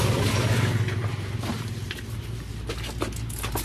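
Plastic wrapping on a mattress crinkling and rustling as it is carried and handled, with scattered short clicks in the second half. A steady low rumble runs underneath.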